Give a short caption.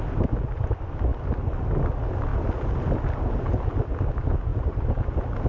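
Wind buffeting a camera microphone carried on a road bike at racing speed: a loud, steady, deep rush with no letup.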